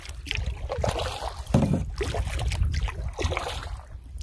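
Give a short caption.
Water splashing and lapping against the hull of a Swift Solo Prospector canoe under way on a lake, in uneven little splashes, with a low wind rumble on the microphone.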